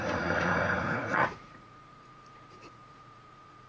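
A dog growling for about a second, then letting out one sharp, loud bark at the masked figure.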